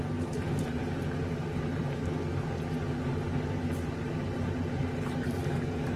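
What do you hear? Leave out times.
Steady kitchen hum with the low bubbling of a pot of fish simmering on the stove, and a few faint light clicks as garlic cloves are peeled by hand.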